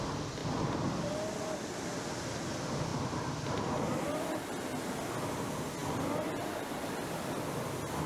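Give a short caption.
Concept2 indoor rower's air flywheel whooshing steadily under hard rowing.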